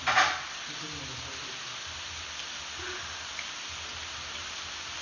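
Cabbage, broccoli and bell peppers sizzling unstirred in a hot wok: a steady frying hiss. Two short, loud noises come in quick succession right at the start.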